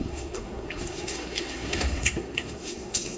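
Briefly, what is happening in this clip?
A utensil stirring a thick cream-cheese and mayonnaise dip in a mixing bowl.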